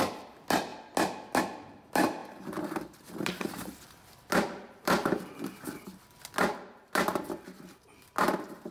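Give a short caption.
An angle grinder with a cutting disc cuts through the cured fibreglass flange of the mould.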